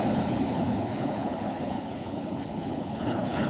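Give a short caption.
Ocean surf breaking and washing up a sandy beach, a steady rushing that swells and eases with the waves, with wind blowing on the microphone.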